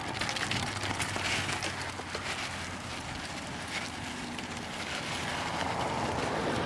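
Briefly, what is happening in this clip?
Mountain bike tyres rolling and crunching over loose gravel and sand, a continuous rough noise that swells and eases as the bike moves along.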